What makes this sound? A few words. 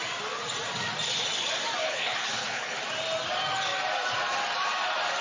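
basketball dribbling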